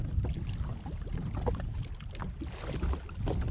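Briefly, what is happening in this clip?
Wind buffeting the microphone, with water slapping and splashing against the jetski's hull where a hooked fish is held at the surface.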